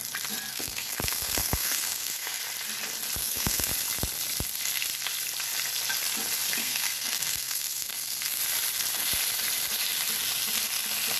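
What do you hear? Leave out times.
Alewives frying in oil in a cast-iron skillet.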